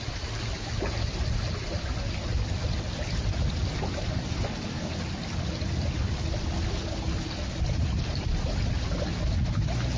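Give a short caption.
Water running and trickling steadily from a garden fountain.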